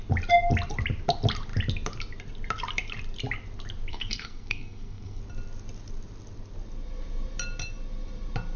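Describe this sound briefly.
Wire whisk beating milk, oil and vanilla in a glass bowl.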